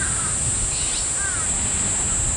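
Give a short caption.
Azure-winged magpies calling: short, arching calls scattered through, some close together, over a steady high-pitched buzz and low wind rumble.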